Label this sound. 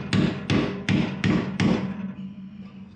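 hammer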